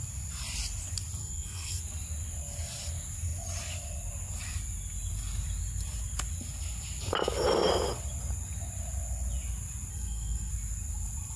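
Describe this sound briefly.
Steady high-pitched drone of crickets or other insects, with a few sharp knocks of the stone roller against the stone grinding slab.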